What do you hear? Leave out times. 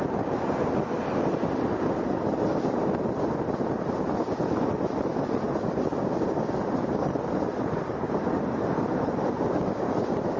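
Steady road noise of a car driving at highway speed on a freeway: tyres on the pavement and rushing wind, with no changes.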